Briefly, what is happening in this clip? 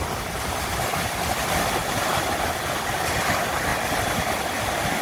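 Ocean surf washing up a sandy beach: small waves breaking and foaming in a steady wash, with wind buffeting the microphone.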